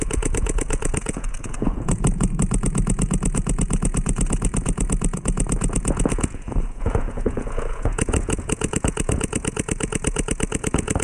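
Paintball markers firing in long rapid strings, roughly ten shots a second, with brief pauses about one and a half and six and a half seconds in.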